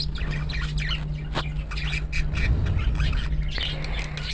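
Birds calling in the background over a steady low hum, with light soft taps of hands pressing dough on a wooden board.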